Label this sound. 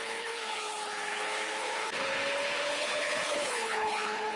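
motorcycle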